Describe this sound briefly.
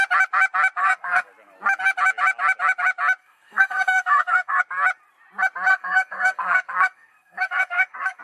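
Goose honking: runs of rapid short honks broken by brief pauses.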